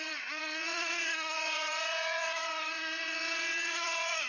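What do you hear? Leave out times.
Small nitro engine of an HPI RS4 radio-controlled car running at high revs, its pitch rising and falling sharply as the throttle is worked.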